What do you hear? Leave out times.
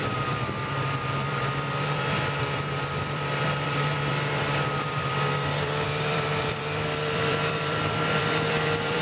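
Snowmobile engine running at steady trail speed, heard from on board the machine, its pitch drifting slowly up and down.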